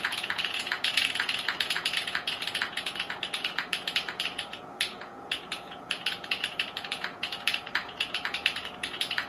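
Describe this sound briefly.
Fast, continuous typing on a Kalam Keycult 2/65 clone, a 65% mechanical keyboard with a flex-cut plate and Kailh stemmed vintage black linear switches.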